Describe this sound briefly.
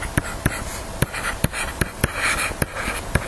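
A stylus writing on a pen tablet.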